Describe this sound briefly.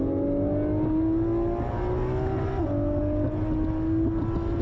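Porsche 718 Cayman GT4's 4.0-litre flat-six with a modified exhaust, heard from inside the cabin while being driven hard on track.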